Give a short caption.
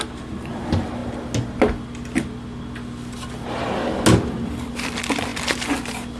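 Scattered knocks, taps and clatter of a plywood drawer part being handled and fitted into a wooden cabinet, with a few short metallic clinks.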